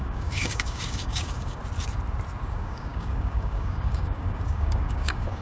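Gloved fingers working the plastic release clip of the fuel line under the fuel rail, giving a few faint clicks and rubs over a steady low rumble.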